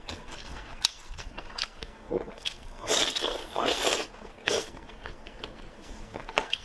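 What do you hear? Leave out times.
Close-miked mukbang eating sounds: a person biting and chewing oden skewers such as fish balls and fish cake, in irregular bursts with small sharp clicks.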